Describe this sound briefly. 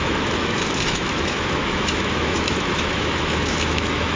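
Metal multi-tool pliers and a lure's hooks clinking and jingling as the hooks are worked out of a fish's mouth, over a steady rushing background noise with a low rumble.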